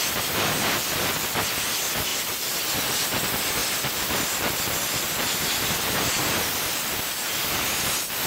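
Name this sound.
steam washer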